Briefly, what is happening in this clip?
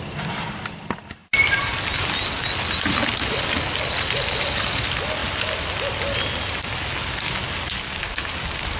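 Steady light rain pattering on dry leaf litter in a forest.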